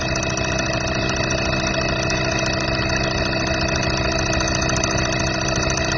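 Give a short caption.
Fuel injector test bench running with six injectors firing at once. It makes a steady, rapid mechanical buzz over a constant hum, unchanging throughout.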